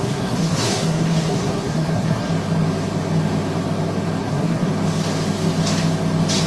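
A steady low hum, with a few faint brief rustles about a second in and near the end.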